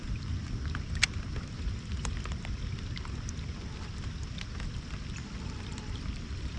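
Low, steady wind rumble on the microphone, with a few scattered sharp ticks at irregular intervals.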